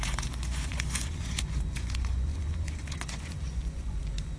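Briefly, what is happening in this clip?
Low, steady rumble on a handheld microphone.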